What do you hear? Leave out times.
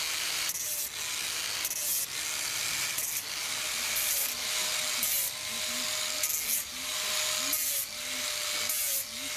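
Electric angle grinder running and grinding a bronze fitting held in a vise.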